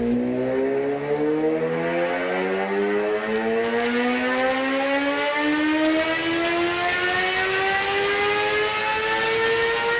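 2016 Suzuki GSX-R 750's inline-four, breathing through an M4 shorty slip-on and cat-delete pipe, making a wide-open-throttle pull on a chassis dyno: its pitch climbs steadily from about 3,600 rpm to about 11,000 rpm and levels off near the end. This is a baseline run on the untouched factory ECU.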